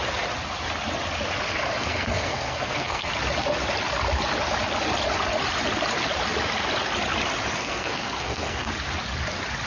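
Steady rush of a stream's running water, with a few faint clicks scattered through it.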